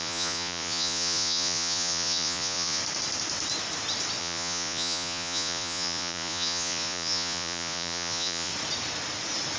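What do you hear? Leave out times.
Tropical forest ambience: a steady hiss of insects.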